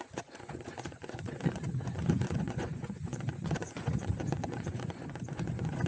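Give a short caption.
Hardtail mountain bike descending a rough, rooty trail: its tyres and frame clatter over roots and rocks in a steady run of knocks.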